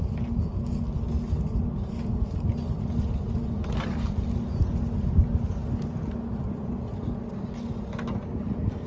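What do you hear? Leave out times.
Steady wind rumbling on the microphone, with scattered clicks and rattles from a polywire electric-fence reel being wound and the wire pulled tight.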